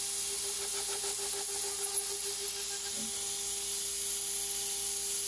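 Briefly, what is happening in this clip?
CNC router spindle running with a steady whine while a small drill bit drills a row of holes into an aluminium plate.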